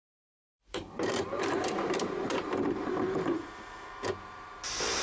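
VHS cassette pushed into a front-loading VCR: the loading mechanism takes it with a rapid run of clicks, clunks and motor whirring. It goes quieter, gives one more click about four seconds in, and a short burst of hiss comes near the end.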